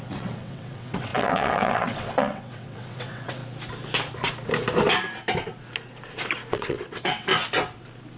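A Dust Deputy cyclone's lid being lifted off a plastic collection bucket and set down: a scraping rustle about a second in, a sharp knock, then a string of light clicks and clatters, over a steady low hum.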